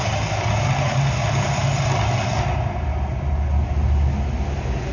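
The Mirage Volcano erupting: a loud, deep rumble under the rushing hiss of gas flame jets on the lagoon. The hiss cuts off about two and a half seconds in as the flames go out, leaving the low rumble, which swells briefly and then eases toward the end.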